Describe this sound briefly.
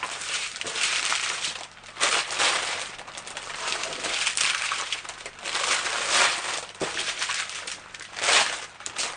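Crinkling and rustling of plastic as a pile of small plastic packets of diamond-painting drills is scooped together and shaken in a clear plastic bag, in repeated uneven surges.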